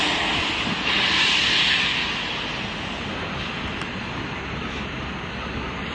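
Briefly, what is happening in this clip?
NZR J class 4-8-2 steam locomotive J1211 hissing loudly as steam blows out at its front end near the cylinders.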